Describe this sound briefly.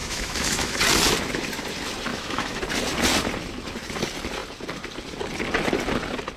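Wind noise on the microphone and the rolling noise of a mountain bike being ridden along a dirt singletrack.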